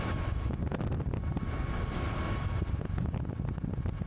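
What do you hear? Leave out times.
Heavy wind buffeting a camera microphone as a rider speeds down a long, fast zip line, a steady loud rush with a faint high whine coming and going.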